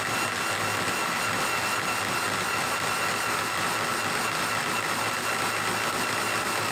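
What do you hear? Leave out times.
Milling spindle motor running a gear cutter through a gear blank on a lathe, cutting a tooth of a 68-tooth gear: a steady high whine over machining noise.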